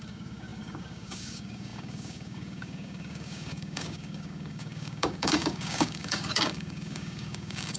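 Steady low hum of an electric trolling motor on an aluminum boat. About four and a half seconds in comes a quick run of six or so sharp knocks and clatters, the loudest sounds here.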